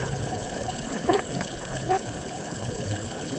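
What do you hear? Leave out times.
Underwater ambience picked up by a dive camera in its housing: a steady hiss with a constant crackle of small clicks and pops, and a few louder knocks.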